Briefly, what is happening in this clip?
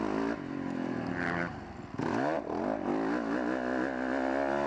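Motocross bike's engine heard from on the bike, revving up and dropping back again and again as the throttle is opened and shut through the gears, with occasional knocks.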